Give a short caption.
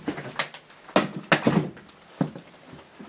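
Irregular knocks and scuffs of a person stepping through a doorway and over debris.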